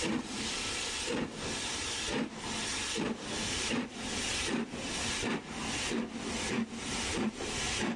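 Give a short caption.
LMS Stanier 'Black Five' 4-6-0 steam locomotive No. 5428.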